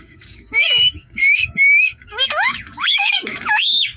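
A parakeet whistles a few short, clear notes, then gives a run of quick rising-and-falling calls over the last two seconds.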